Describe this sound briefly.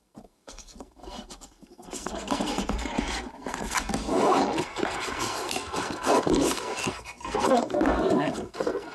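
Hands handling a cardboard box.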